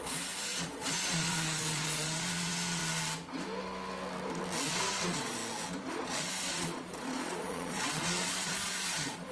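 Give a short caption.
X and Y stepper motors of a stripped Epson LQ-2070 dot matrix printer chassis, driven by Mach3 CNC software through a drawing file. They whine at pitches that keep jumping and gliding up and down as the carriage and paper roller change speed and direction, with a rattling noise that cuts in and out.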